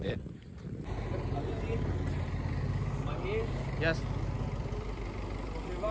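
Minibus engine idling close by: a steady low rumble that starts about a second in, with a few short voices over it.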